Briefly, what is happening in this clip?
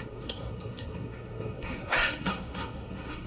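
Kitchen handling noises.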